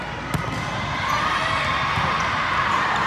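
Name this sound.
volleyball serve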